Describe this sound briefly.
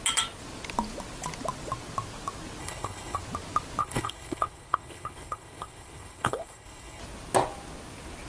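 Whisky poured from a glass bottle of Kirin Fuji-Sanroku into a small glass. A sharp click comes first.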